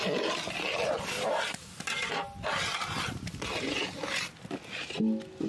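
Thick mango paste sizzling and slopping in a hot metal kadai as a long metal ladle stirs it, scraping and knocking against the pan several times. A brief low pitched call about five seconds in is the loudest sound.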